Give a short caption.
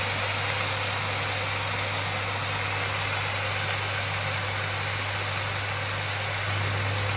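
Chicken pieces simmering in their own juices in a stainless steel pot, a steady hiss over a constant low hum.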